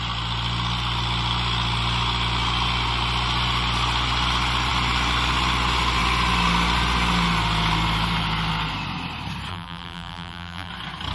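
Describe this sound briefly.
Kubota M6040 SU tractor's diesel engine running steadily under load as its front dozer blade pushes soil.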